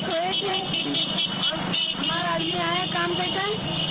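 A woman talking continuously, with road traffic going by behind her.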